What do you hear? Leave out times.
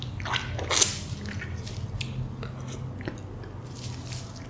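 Close-miked eating of soft, creamy custard apple flesh.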